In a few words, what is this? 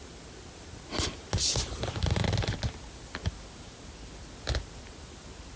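clicks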